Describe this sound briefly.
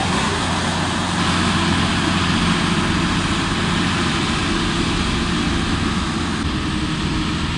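Motor grader's diesel engine running steadily while its blades push and scrape snow along the road, with a continuous hiss of snow and blade over the engine.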